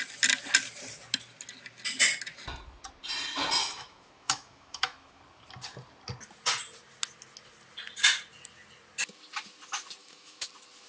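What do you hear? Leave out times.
Clicks, taps and light scraping of small hardware being handled and fitted: screws, bolts, an Allen key and 3D-printed plastic parts against plywood on a workbench. The sounds come in short separate stretches with sudden changes in the background between them.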